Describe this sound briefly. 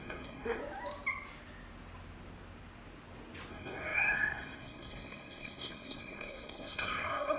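Cats meowing: a run of varied meows rising and falling in pitch.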